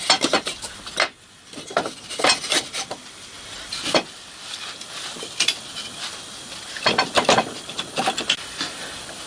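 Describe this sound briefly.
Scattered metallic clinks, knocks and rattles of tools and small steel parts being handled while the axle-box keeper plates are taken off a miniature steam locomotive frame.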